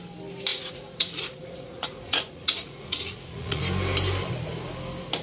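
Metal spatula clinking and scraping against a metal wok while stir-frying long beans: a string of sharp clanks through the first few seconds, then a louder stretch of stirring about four seconds in, and one more clank near the end.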